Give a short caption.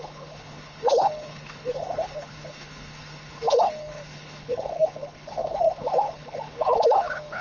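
Lesser prairie chickens calling on a lek.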